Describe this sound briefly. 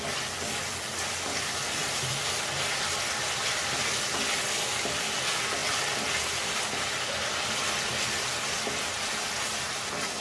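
Prawns frying in oil and sauce in a pan over a high flame.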